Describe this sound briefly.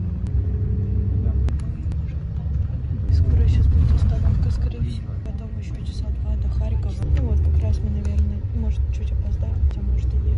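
Steady low rumble of a moving coach bus heard from inside the cabin.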